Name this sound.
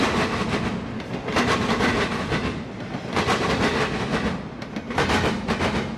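freight train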